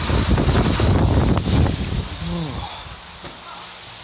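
Heavy thunderstorm rain pouring down in a dense, steady rush. It starts suddenly, is loudest for the first two seconds, then eases somewhat.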